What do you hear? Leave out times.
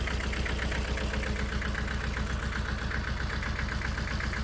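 Mitsubishi D2000 compact tractor's diesel engine idling steadily with an even, rapid clatter.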